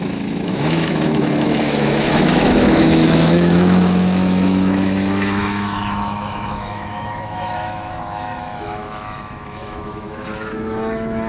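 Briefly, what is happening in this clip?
Petrol engine of a Pilot RC Laser 103-inch aerobatic model plane (GP 123 engine with tuned pipes) running.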